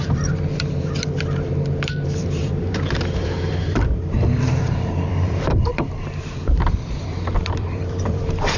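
Steady hum of a bass boat's electric trolling motor, with three sharp knocks on the boat about three and a half, five and a half and six and a half seconds in and lighter clicks between them.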